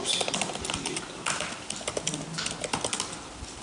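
Typing on a computer keyboard: a run of irregular, quick keystroke clicks.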